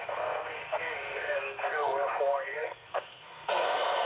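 A voice received over a handheld FM radio through the ISS repeater: thin, narrow-band speech over hiss. It drops out briefly about three seconds in, then the hiss comes back louder near the end.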